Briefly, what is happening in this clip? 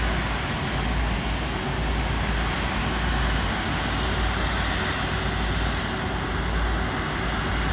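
Jet engines of a twin-engine Airbus A330 freighter running at taxi power as it rolls past: a steady whine over a low rumble.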